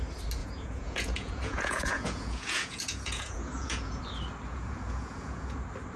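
Light clicks and small knocks of hard engine parts being handled by hand, with a short cluster of rattling clicks about one and a half seconds in and single clicks about a second and two seconds later.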